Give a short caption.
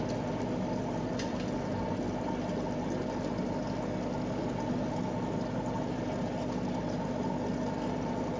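Aquarium water running steadily: water pouring and splashing at the surface and air bubbling from sponge filters, with a constant low hum underneath.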